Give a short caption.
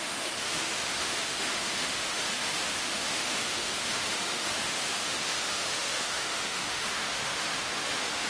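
Creek water rushing over rocks and a small cascade, a steady rush of white water.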